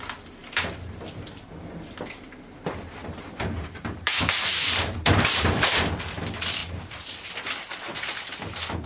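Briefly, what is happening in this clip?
Protective plastic film being peeled off a large acrylic (plexiglass) sheet.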